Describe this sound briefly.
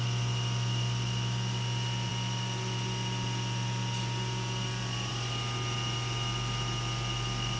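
Dover hydraulic elevator's pump motor running with a steady electric hum.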